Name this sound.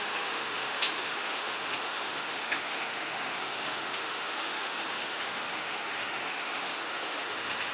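rain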